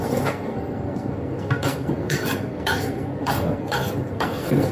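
Metal spoons and forks clinking against a bowl and plate while eating: about ten sharp, irregular clinks, the loudest near the end.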